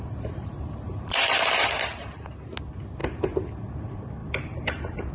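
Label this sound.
screws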